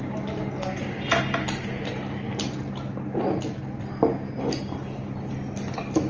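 Close-up eating sounds: fingers tearing flaky lachcha paratha and dipping pieces into chilli chicken gravy on glass plates, with chewing and short clicks of hands and food against the glass every second or so. A steady low hum runs underneath.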